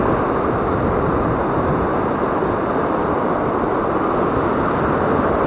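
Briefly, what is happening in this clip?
Steady rushing noise of surf washing up the beach, mixed with wind on the microphone.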